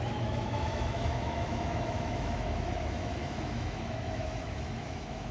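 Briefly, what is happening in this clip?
Sydney Metro Alstom Metropolis train pulling away.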